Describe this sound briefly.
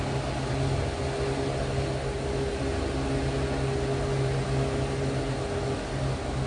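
Steady low machine hum over an even hiss, like a fan or household appliance running, unchanged throughout.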